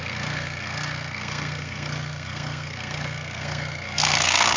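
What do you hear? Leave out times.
Delta scroll saw running steadily, with louder rasping stretches as its blade cuts through cardboard.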